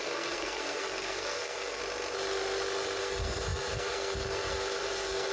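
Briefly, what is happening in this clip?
Bench grinder's wire wheel spinning with a rusty M1891 Mosin-Nagant socket bayonet blade held against it: a steady scratchy hiss of the steel bristles scouring rust off the pitted blade over the motor's hum.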